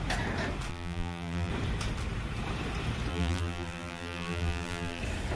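Loaded Mitsubishi diesel truck driving slowly past, its engine running with a steady low rumble, with several sharp metallic clanks as the wheels roll over the steel grating of the ferry ramp.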